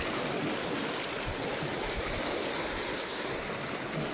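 Sea waves washing steadily against the rocks of a shoreline.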